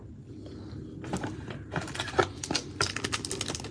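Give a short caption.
Foil wrapper of an Upper Deck hockey card pack crinkling and tearing as it is ripped open by hand.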